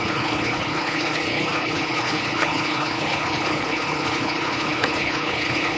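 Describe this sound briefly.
Steady mechanical hum of a running motor, even in pitch and level, with a few faint clicks and knocks from handling.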